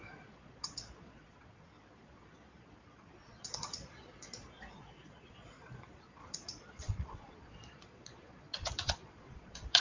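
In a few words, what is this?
keyboard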